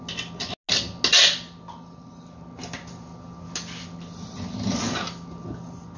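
Fillet knife cutting sail catfish fillets on a plastic cutting board: several short knocks and scrapes of the blade against the board, the loudest a little under one and a half seconds in, and a longer, softer scrape around four and a half seconds in. A faint steady hum runs underneath.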